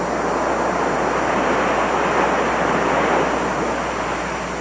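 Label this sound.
ocean waves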